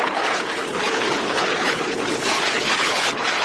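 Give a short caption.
Steady rushing wind noise on the microphone of a camera moving at road speed, with road noise mixed in.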